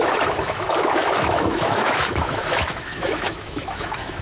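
Water splashing and sloshing in lake shallows for about three seconds, then dying down.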